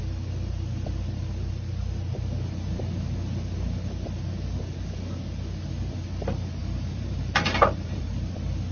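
Steady low hum of room tone with a few faint ticks; about seven and a half seconds in, a short clattering rustle as a violin is handled and put down into its case.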